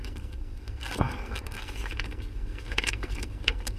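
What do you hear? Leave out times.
Scattered light clicks and taps from small bicycle parts being handled and fitted by hand.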